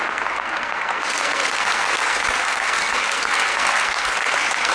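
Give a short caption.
Large cinema audience giving a standing ovation: dense, continuous applause from hundreds of people clapping, holding steady without a break.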